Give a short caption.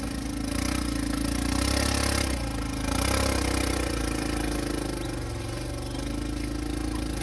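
ATV engine running under load as it tows a moose carcass through mud, the engine note swelling and easing off several times.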